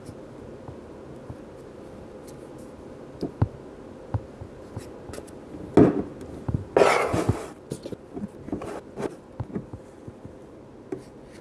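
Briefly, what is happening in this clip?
Kinetic sand being scooped and pressed with plastic ice-cream toys: soft scraping and rubbing.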